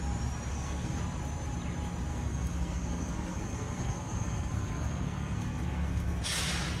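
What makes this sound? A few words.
heavy vehicle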